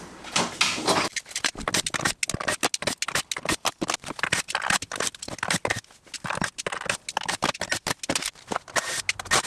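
Plywood cabinet parts being handled and taken apart: a couple of seconds of sliding scrape as a drawer comes out along its metal slides, then a quick, irregular run of wooden knocks, clacks and scrapes as pieces are lifted and set down.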